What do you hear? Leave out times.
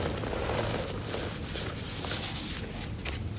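Crumbly chunks of dusty powder being broken up and rubbed between cotton-gloved hands over a powder-filled plastic tray: soft scratchy rustling with fine crackles.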